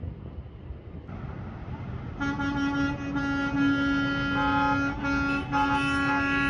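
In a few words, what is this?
vehicle horn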